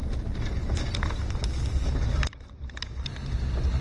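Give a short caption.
A vehicle driving along a snowy road.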